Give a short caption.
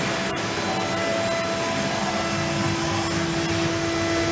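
Steady industrial machine-shop noise from powered machinery: a dense running hum with several steady tones, and short higher tones at varying pitches coming and going.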